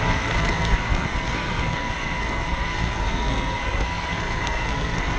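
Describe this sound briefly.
Radio-controlled plane's motor and propeller running at a steady, whining pitch, heard from a camera on the plane, with wind rushing over the microphone.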